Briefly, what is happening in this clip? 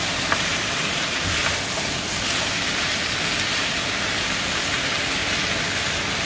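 Diced chayote squash sizzling in hot oil in a frying pan with onion and tomato: a steady hiss from freshly added raw vegetables starting to cook, with a couple of light clicks from stirring.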